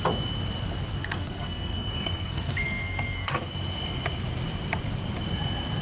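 Outdoor background noise: a steady low rumble with a constant high-pitched whine and a few faint, short clicks scattered through it.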